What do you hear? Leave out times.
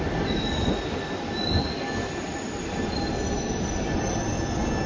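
Glasgow Subway train running into a station.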